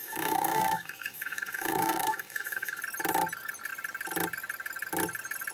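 Claw hammer striking a plastic-handled chisel, chopping out a joint in maple: about seven knocks at roughly one a second, the first two loudest and longest.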